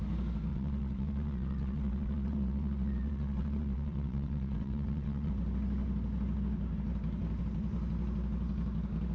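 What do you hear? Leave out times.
ATV engine running steadily.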